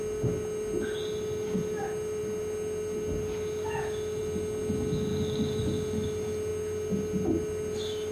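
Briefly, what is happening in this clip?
A steady faint hum at one pitch, with a few faint clicks and small chirps scattered through it.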